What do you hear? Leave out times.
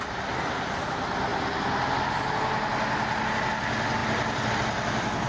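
Heavy diesel trucks driving past one after another, their engines running and revving as they pull away.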